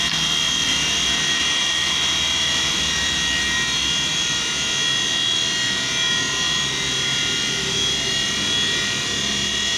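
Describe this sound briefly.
WL Toys V911 micro RC helicopter's electric motors whining steadily in flight, a high whine made of several tones.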